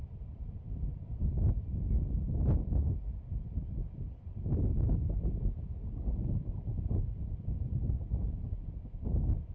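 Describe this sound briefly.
Wind buffeting the microphone.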